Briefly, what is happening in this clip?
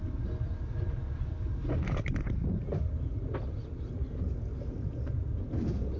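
Steady wind buffeting on the microphone, mixed with water washing around a small boat.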